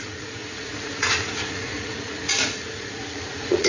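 A utensil knocking lightly against a saucepan three times, about a second and a quarter apart, while crushed pepper is added to boiling banana cubes. A steady low hum runs underneath.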